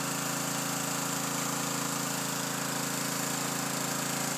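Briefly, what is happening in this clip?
Pressure washer running steadily: the motor and pump hum while the wand's jet sprays onto a concrete slab with a loud, even hiss.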